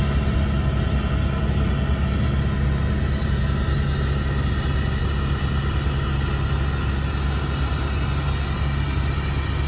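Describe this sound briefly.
Helicopter in flight heard from inside the cabin: the rotor and turbine engine make a loud, steady low drone.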